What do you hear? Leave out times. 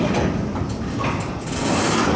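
Freight train of tank cars creeping along jointed track at near walking pace, almost stopping: a steady heavy rumble with creaking and several sharp knocks as the slack runs in and out between the couplers.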